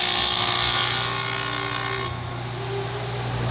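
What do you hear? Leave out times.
Stationary woodworking machine's motor running with a steady hum while a wooden board is fed through its cutter.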